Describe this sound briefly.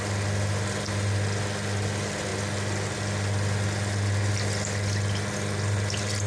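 Minced-meat masala with tomatoes sizzling in a steel cooking pot.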